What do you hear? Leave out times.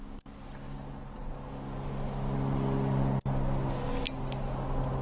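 A vehicle engine running steadily with a low hum that slowly gets louder, with a few light clicks and three brief drop-outs in the sound.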